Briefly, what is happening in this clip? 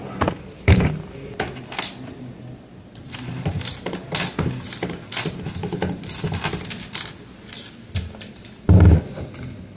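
Small handling noises at a desk.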